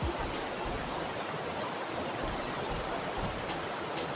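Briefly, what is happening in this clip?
Steady rush of a river running high in flood, an even wash of water noise with no pauses.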